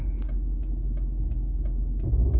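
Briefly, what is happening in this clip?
Low rumble inside the cabin of a Lexus LS460 idling at a stop.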